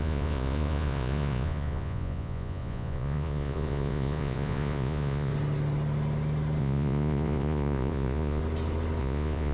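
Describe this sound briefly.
Heard from inside the cab, a 2006 Peterbilt 379's CAT C15 diesel accelerating and shifting up through the gears, with about five climbs in revs, each cut off by a drop at the shift. A high turbo whistle climbs with the revs in each gear and falls at each shift.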